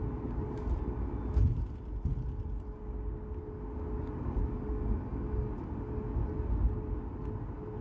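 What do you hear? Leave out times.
Cabin noise of a Boeing 737-8200 taxiing: a steady low rumble from the engines at taxi power and the rolling airframe, with a faint steady hum over it.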